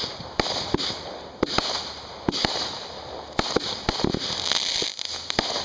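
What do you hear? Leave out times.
Professional firework display heard from beside the launch racks.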